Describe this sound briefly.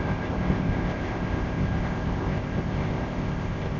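Heavy diesel engine of a fire engine running steadily, a low drone with a thin, steady high whine over it.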